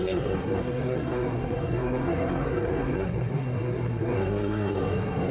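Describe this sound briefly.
Dafra Zig 100cc scooter engine running under the rider.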